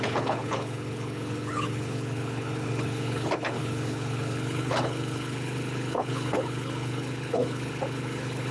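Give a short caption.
Wood-Mizer LX150 band sawmill's engine running at high revs.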